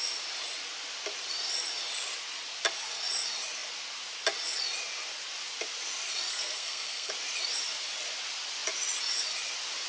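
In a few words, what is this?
hatchet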